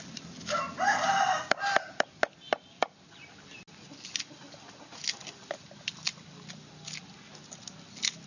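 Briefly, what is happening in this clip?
Cleaver chopping green onions on a wooden chopping block.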